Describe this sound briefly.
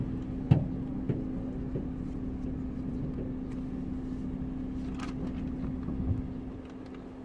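Steady low hum of a car idling, heard inside the cabin.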